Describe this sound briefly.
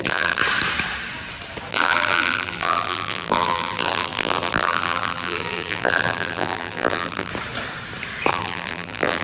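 Pickleball rally.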